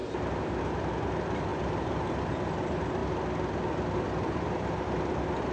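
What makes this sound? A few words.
diesel locomotive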